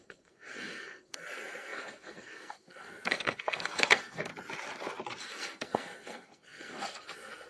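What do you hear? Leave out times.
Plastic VHS tape cases being handled: scattered clicks and scrapes as tapes are lifted from a stack and a clamshell case is opened, with a hissing rustle in between.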